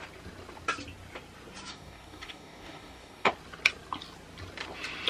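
Eating by hand from a metal plate: a handful of scattered, sharp light clicks and taps as fingers work rice against the plate, with small mouth sounds of eating between them.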